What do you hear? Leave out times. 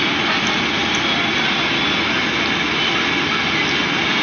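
Samosas deep-frying in a large wok of hot oil, sizzling and bubbling steadily over a continuous low rumble.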